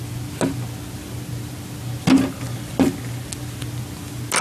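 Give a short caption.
Handling noise from a phone being swung about as it films: a few sharp clicks and knocks.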